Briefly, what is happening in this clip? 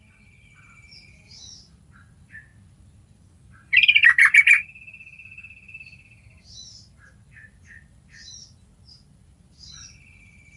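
Yellow-vented bulbul calling in five short bursts of rapid chattering notes.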